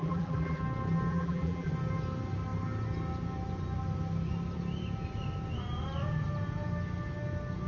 Tanah Rata, Pahang, Malaysia - drone log 21/02/2013 b
Tanah Rata Gardens, afternoon ambience with muezzin
(zoom h2, build in mic)